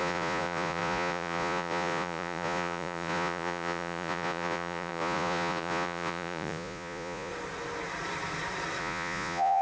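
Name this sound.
steam locomotive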